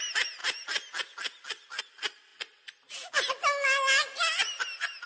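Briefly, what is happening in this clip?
Several young men laughing hard in quick rhythmic bursts.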